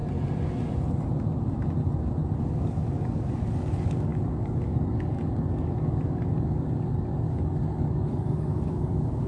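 Steady low background rumble with no distinct events.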